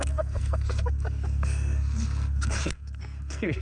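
Men laughing while a baitcasting reel winds in a small fish, over a steady low rumble. There is one sharp click a little before three seconds in.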